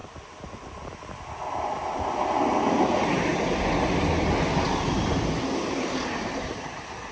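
A train passing: rumbling wheel-and-rail noise swells over a couple of seconds, is loudest in the middle, then fades away.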